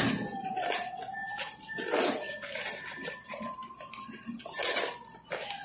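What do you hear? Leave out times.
Paper rustling and crinkling as hands shape a paper flower on its stem, in scattered sharp crackles. A faint wavering tone sounds underneath.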